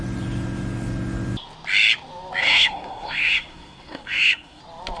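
Steady hum of an incubator's fan that cuts off suddenly about one and a half seconds in, followed by four short, harsh poultry squawks, evenly spaced.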